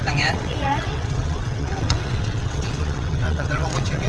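Steady low engine and road rumble inside a moving passenger van's cabin, with faint passenger chatter in the first second and again near the end.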